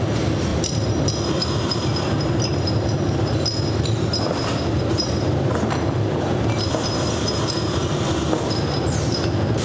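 Steady mechanical din of running machinery, with thin high squealing tones and a few light metallic clicks.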